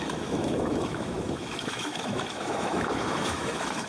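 Wind buffeting the microphone over water sloshing against a fishing boat's hull, with a few faint clicks.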